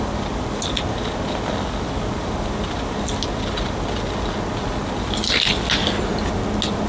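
Piping bag squeezed hard to press stiff butter cookie dough through a metal star tip: a few faint, brief squishes and crinkles, the busiest cluster about five and a half seconds in, over near silence.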